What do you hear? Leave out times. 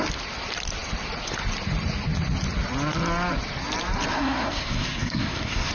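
Cattle lowing several times.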